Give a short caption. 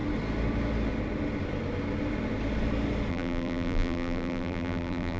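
Mercedes-Benz Citaro facelift city bus engine running steadily.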